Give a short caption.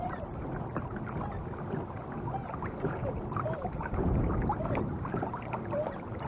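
Water rushing and splashing along the side of a pedal-driven kayak's hull as it moves through choppy water.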